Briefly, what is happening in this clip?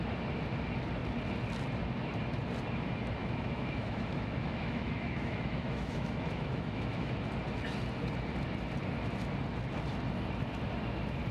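Shinkansen bullet train running at speed, heard inside the passenger cabin: a steady rumble with a constant high hum over it.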